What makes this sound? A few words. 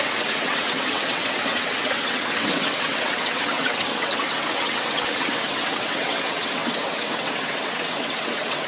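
running water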